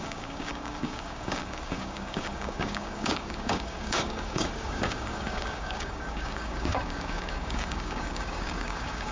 Rijeka, Croatia, Sub-zero SOund Walking - Over the bridge